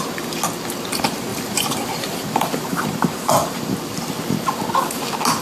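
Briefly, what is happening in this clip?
A puppy gnawing on a bone-shaped chew toy: faint, irregular clicks and scrapes of teeth on the toy, with a few sharper, louder bites scattered through.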